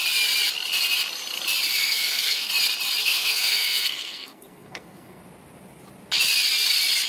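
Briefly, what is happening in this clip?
Angle grinder grinding the steel of a front suspension arm, its high whine dipping and recovering as it is pressed into the metal.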